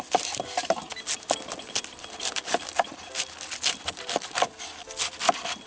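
A kitchen knife cutting through napa cabbage on a wooden cutting board: irregular crisp cuts and knocks of the blade on the board, two or three a second.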